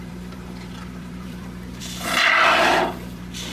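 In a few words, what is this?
spray foam can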